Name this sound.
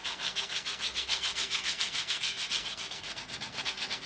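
sandpaper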